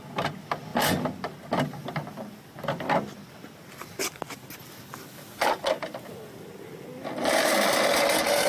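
Pressed-steel Buddy L toy milk truck knocking and clicking as it is handled, then a dense rattle lasting about a second and a half near the end.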